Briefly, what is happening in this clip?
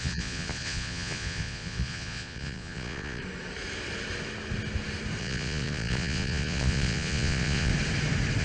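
Jet ski engine running under way, a steady hum over a dense rumble of wind on the handlebar-mounted camera's microphone and water against the hull.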